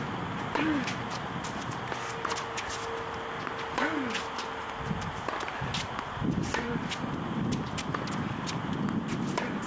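Tennis rally: the ball is struck by rackets and bounces on the hard court about every one and a half seconds, loud sharp hits from the near player alternating with fainter ones from the far end, over a steady outdoor background hiss.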